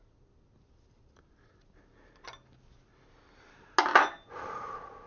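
A few faint ticks, then, about four seconds in, a loud clank and clatter of a metal hand tool striking metal, with a short rattle dying away after it.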